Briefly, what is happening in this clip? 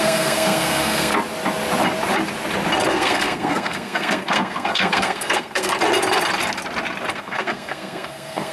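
Kobelco hydraulic excavator's toothed steel bucket digging into stony soil: rocks and gravel crunching and clattering against the bucket in repeated spells, over the excavator's engine running.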